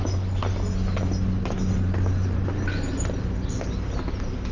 Suzumushi-dera, Kyoto - stairs, meadow behind the fence
Kyoto, Kyoto Prefecture, Japan